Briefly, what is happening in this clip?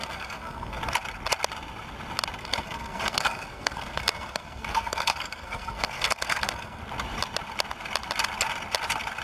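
Mountain bike rattling and clattering non-stop over a rough, rocky dirt trail on a descent, picked up by a camera mounted on the bike: dense rapid knocks from the bike and tyres on stones, over a low rumble.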